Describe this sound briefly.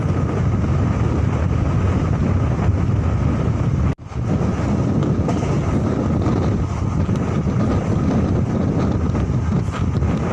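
Passenger train running at speed, heard from an open door: a steady low rumble of the wheels on the rails mixed with heavy wind buffeting the microphone, and a faint steady whine.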